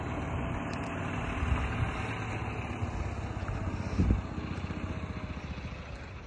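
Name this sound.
vehicle engine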